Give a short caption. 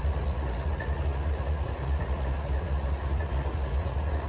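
Freight train rolling past, a steady low rumble that holds even throughout.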